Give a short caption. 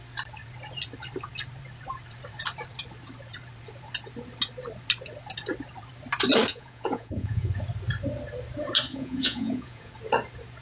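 Close-miked eating sounds: wet chewing with many short lip-smacking clicks, over a faint steady low hum.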